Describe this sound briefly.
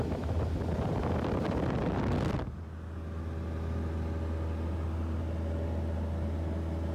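Steady drone of a Cessna 152's four-cylinder piston engine and propeller in cruise, heard from inside the cabin.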